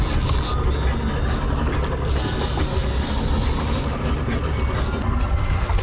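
Conventional trolling reel being cranked under load while fighting a fish, a steady mechanical ratcheting, over a constant low rumble.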